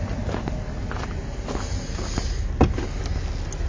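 Footsteps on gravel and small knocks and rustles from handling things in the open boot of a car. A sharp knock just before the end comes as the boot floor is opened.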